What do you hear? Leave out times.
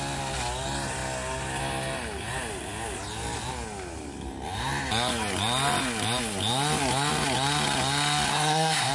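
Small two-stroke chainsaw cutting bamboo poles.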